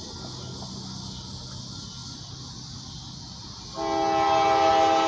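Approaching freight locomotive's air horn sounding a steady chord, starting suddenly about three and a half seconds in after a quiet stretch with only a faint low hum.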